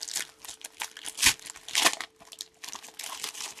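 Foil trading-card pack wrappers crinkling and crackling in the hands as a 2017 Panini Select pack is opened and its cards pulled out, in a run of irregular crackles with a couple of louder ones about halfway.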